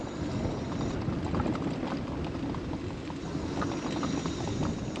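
Ride noise from a small vehicle rolling along an asphalt road: a steady low rumble of tyres and motor, with scattered small ticks.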